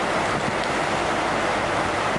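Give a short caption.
Icebreaker Taymyr's bow crushing and grinding through pack ice.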